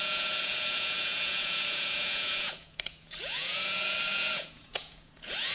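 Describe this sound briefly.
Electric drill boring a small hole straight down into a wooden dowel rod.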